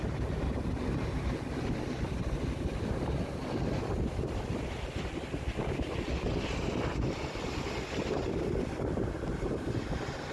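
Wind buffeting the microphone on the open deck of a ship under way, a gusty low rumble, with one sharper bump about six and a half seconds in.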